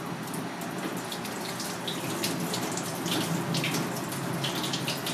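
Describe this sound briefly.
Water running from a tap into a sink, with many short splashes and clicks over a steady rush.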